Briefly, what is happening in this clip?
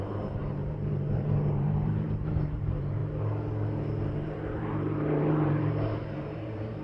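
Piston engines and propellers of three aerobatic biplanes flying in formation overhead.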